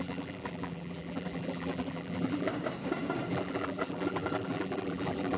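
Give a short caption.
Electric trains running past on the tracks, including a JR West 281 series Haruka limited express.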